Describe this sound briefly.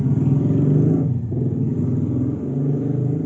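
Domestic village cat purring loud and steady, a low, fast-pulsing rumble, as it is stroked.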